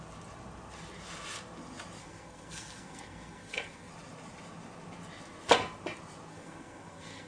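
A few soft taps and knocks from a plastic spice shaker being shaken over turkey legs in a stainless-steel tray, the loudest a single sharp knock about three quarters of the way through. The shaker's holes are clogging, so it is being shaken and knocked hard to get the paprika out.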